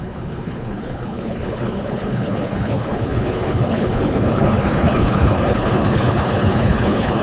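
Dometic rooftop RV air conditioner, a 13,500 BTU unit, running steadily as it blows cold air: an even mechanical hum that grows gradually louder as the listener comes in under the ceiling unit.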